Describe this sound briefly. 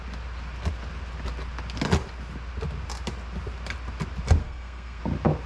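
Cardboard shipping box being slit open with a knife and its flaps pulled back: scattered scrapes, taps and crackles of cardboard and packing tape.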